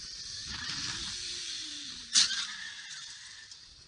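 Wind rushing over a motorcycle-mounted camera, with the engine note rising and then falling away. One sharp knock comes about two and a half seconds in.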